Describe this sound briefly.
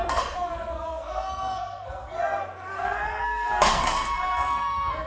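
Men shouting and yelling encouragement at a lifter during a heavy deadlift, in loud wordless bursts. Four sharp bangs come through the shouting, typical of a loaded iron-plate barbell hitting the floor.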